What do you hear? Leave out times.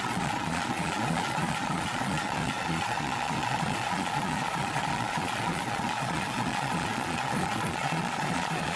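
Ritual percussion playing a dense, steady, fast rhythm with a sustained droning tone above it.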